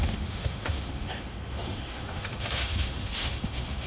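Rustling and shuffling of clothing and bags as gloved hands dig through a box, with a short knock about three seconds in.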